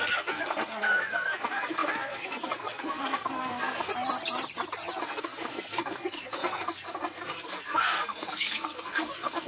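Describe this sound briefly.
A large flock of chickens, hens and roosters, clucking continuously as they feed, many short calls overlapping at once.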